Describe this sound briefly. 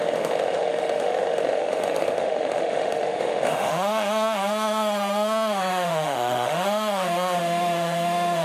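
Husqvarna 390 XP two-stroke chainsaw cutting into a large tree trunk at full throttle.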